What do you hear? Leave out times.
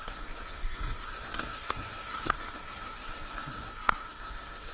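River water rushing and splashing over rocks at a small cascade, recorded close up, with many sharp ticks and taps of water drops and handling on the camera.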